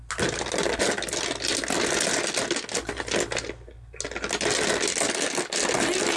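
Glass nail polish bottles clinking and rattling against each other in a plastic tub as small hands rummage through them. The clatter comes in two stretches, with a short lull about halfway.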